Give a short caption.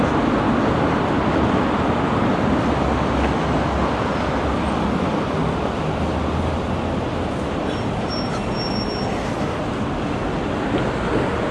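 City street traffic noise, steady and unbroken.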